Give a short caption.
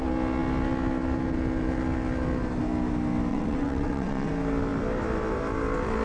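Yamaha R25's parallel-twin engine running at speed on the road.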